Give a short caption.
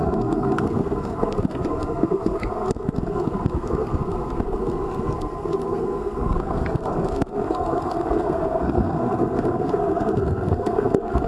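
Underwater noise picked up by a submerged camera: a steady, muffled rumble of water with a faint steady hum running through it.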